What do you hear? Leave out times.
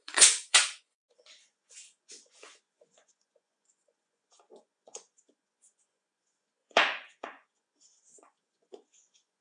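Battery spot welder fusing nickel strip onto 18650 lithium cells.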